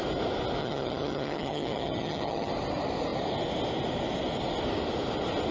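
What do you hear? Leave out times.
Ocean surf washing and foaming over a rock ledge, a steady rushing noise, with wind on the microphone.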